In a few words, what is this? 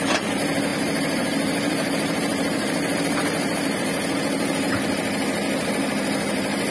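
backhoe loader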